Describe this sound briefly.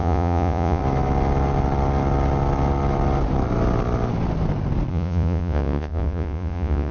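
Yamaha R15 single-cylinder engine at high revs under throttle.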